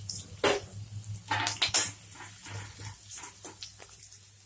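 Sliced onions sizzling in hot oil in an aluminium kadhai, with a run of scrapes and knocks of a slotted metal spoon against the pan as they are stirred. The loudest clatter comes about two seconds in.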